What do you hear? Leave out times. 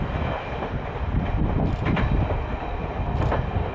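A JR 185 series electric multiple unit running past, its wheels clicking over the rail joints in quick runs of clicks.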